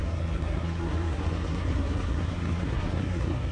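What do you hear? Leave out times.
A UTB 445 tractor's diesel engine running steadily, heard from inside its cab.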